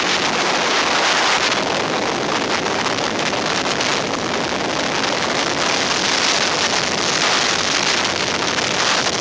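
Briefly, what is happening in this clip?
Motorboats running at speed, a steady loud rush of engine and water noise, with heavy wind buffeting on the microphone.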